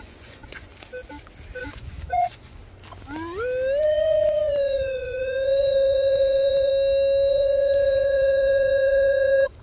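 Metal detector signalling a strong target: a few short beeps, then a tone that rises in pitch about three seconds in and holds steady for about six seconds before cutting off suddenly.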